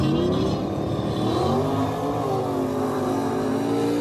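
Drag racing car accelerating hard down the quarter-mile strip, its engine pitch climbing, dropping briefly about one and a half seconds in as it shifts gear, then climbing again and levelling off as the car pulls away.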